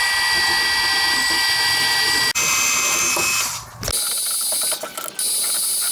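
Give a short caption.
Drill press cutting holes in a 5 mm aluminium plate: a steady high-pitched whine of the cutter in the metal over a hiss, in short stretches that break off suddenly several times.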